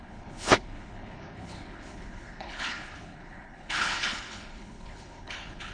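A sharp knock about half a second in. Then two short stretches of scraping, rubbing noise as a small paint roller is worked along a ceiling edge, and a few light clicks near the end.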